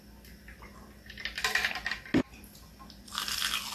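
A single sharp knock a little past halfway, then a crisp crunch near the end as teeth bite into a deep-fried, panko-crusted mozzarella corn dog.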